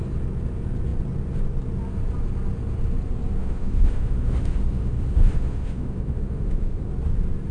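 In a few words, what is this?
bus engine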